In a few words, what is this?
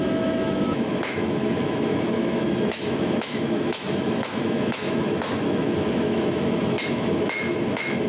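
hammer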